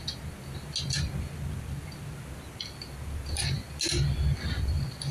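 Small plastic clicks and taps of a flat flex ribbon cable being pushed and seated into its connector on the TV panel's board: a handful of short ticks, the sharpest about three and a half seconds in, over a low steady hum.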